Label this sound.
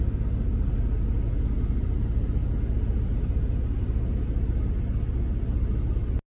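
rumble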